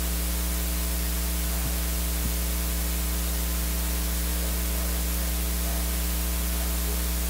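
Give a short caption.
Steady electrical mains hum with a faint hiss from the microphone and sound system, unchanging throughout.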